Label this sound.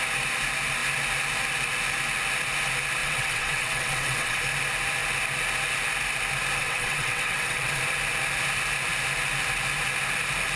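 motorcycle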